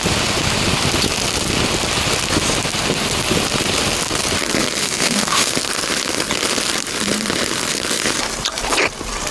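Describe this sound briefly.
Small octopuses sizzling and crackling on a hot rock over a wood fire, a steady hiss.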